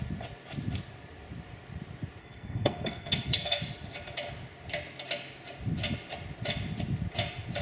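Wheel nuts being spun onto the wheel studs by hand: a run of light, irregular metallic clicks and scrapes as the threads turn. A faint steady hum lies underneath.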